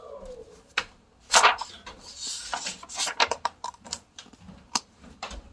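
A page of a picture book being turned by hand: paper rustling and sliding, with a sharp snap about one and a half seconds in and a string of quick clicks and taps as the page is smoothed down.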